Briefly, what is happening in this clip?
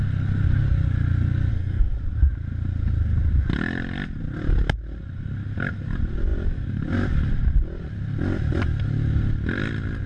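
Racing ATV engine revving and easing off over and over as the quad is ridden hard over a rough trail, with rattling, scraping and sharp knocks from the machine and the ground.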